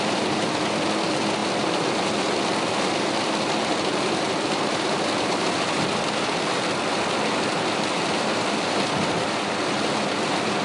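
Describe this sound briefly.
Car driving at expressway speed through heavy rain, heard from inside the cabin: a steady hiss of rain and tyres on the flooded road over a low, even engine hum.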